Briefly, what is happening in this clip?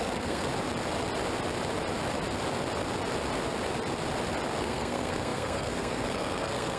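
Steady rushing wind and wet-road tyre spray at highway speed, heard through a low-mounted action camera's microphone on a motorcycle, with no break or change.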